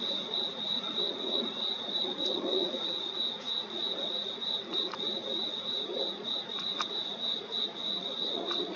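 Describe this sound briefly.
Night chorus of crickets: a steady, rapidly pulsing high-pitched trill that does not let up, over a fainter, uneven lower chorus.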